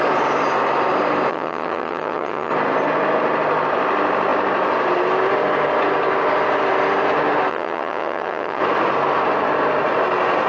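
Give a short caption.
John Deere 410 backhoe's diesel engine running steadily under load while the hydraulics work the boom and bucket digging a trench, the pitch rising and falling slightly as the controls are worked.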